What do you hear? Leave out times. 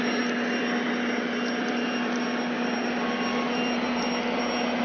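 Steady whine of a 1/14-scale RC construction model's electric motor and drive, a constant tone over dense mechanical noise, running without change.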